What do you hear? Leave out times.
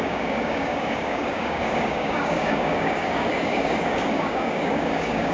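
Metro train running, heard from inside the passenger car.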